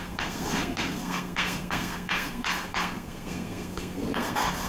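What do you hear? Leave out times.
Chalk writing on a chalkboard.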